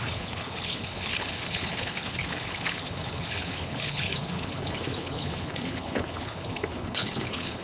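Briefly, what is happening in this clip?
Water trickling and dribbling onto wet concrete.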